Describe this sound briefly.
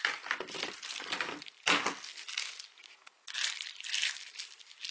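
Food being dished out: a metal spoon scraping and clinking against a plastic takeaway tray and a ceramic plate, in irregular bursts with a few sharp clinks, along with the crinkling of plastic food bags being handled and squeezed out.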